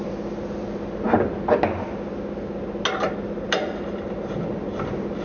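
Metal parts and a hand tool clinking and tapping as a hood spring is fitted to the steel hood-shaft bracket of a wheel balancer: about four short sharp knocks spread over a few seconds, over a steady low hum.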